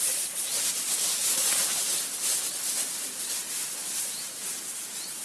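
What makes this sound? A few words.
footsteps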